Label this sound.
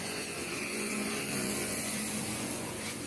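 motorcycle engine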